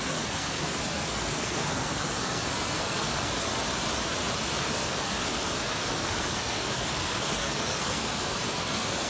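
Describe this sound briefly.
Steady rushing of a muddy river in flood, heard as an even, loud wash of noise.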